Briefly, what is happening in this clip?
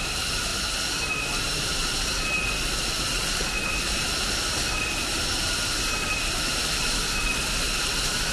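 Insect chorus.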